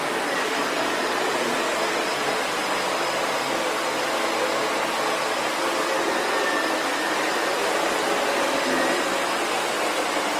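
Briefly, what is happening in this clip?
Sebo Felix upright vacuum cleaner running steadily, its motor and electric powerhead brush roll working through a deep shag rug, with a faint steady whine over the airflow noise.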